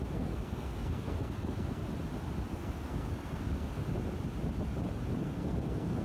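Wind buffeting the microphone in a steady, irregular low rumble, over the wash of breaking ocean surf.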